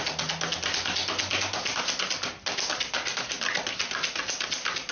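A deck of oracle cards being overhand-shuffled by hand: a rapid, even patter of card edges slapping together, about eight a second, with a brief pause about two and a half seconds in.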